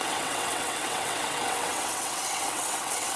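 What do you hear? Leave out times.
An electric power tool grinding or sanding the steel of a cleaver blade.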